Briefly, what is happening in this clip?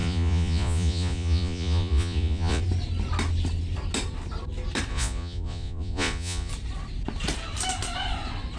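Rustling and crackling of elephant ear roots and potting soil as hands pull the pups apart from the mother plant's root ball, with scattered sharp snaps.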